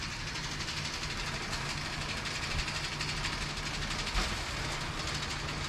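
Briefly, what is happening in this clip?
Hay mow bale conveyor running, its chain rattling steadily along the steel track as it carries small square hay bales, under a constant hum.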